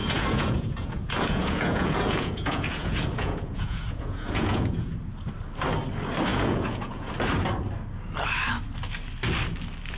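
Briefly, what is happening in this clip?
Lengths of metal conduit and flexible metal-sheathed cable clanking, scraping and knocking as they are pulled and shifted inside a steel dumpster, with repeated hollow thumps from the container.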